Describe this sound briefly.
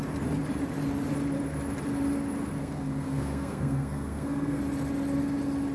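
Old combine harvester's engine running steadily: a constant low hum with a couple of unchanging pitches and a low rumble.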